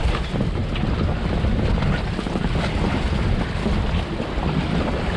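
Wind buffeting the microphone over the low, steady rumble of a small fishing boat on open sea, with a few faint ticks.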